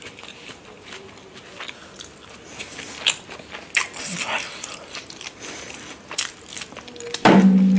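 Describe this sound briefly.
Close-miked chewing and wet mouth sounds of a person eating soft steamed veg momos, with scattered small clicks and smacks.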